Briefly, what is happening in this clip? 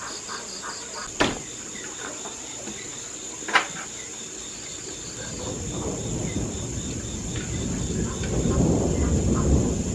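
Crickets and other night insects chirping steadily in a fast pulsing pattern, with a few sharp clicks.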